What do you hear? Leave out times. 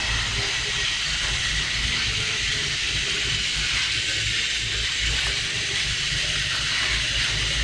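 Two battery-powered Plarail toy trains running on plastic track: a steady high whirring of their small motors and gears, with the rattle of wheels on the plastic rails.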